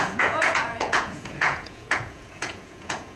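Scattered hand claps, about two a second, thinning out and growing fainter, with a few murmured voices at the start.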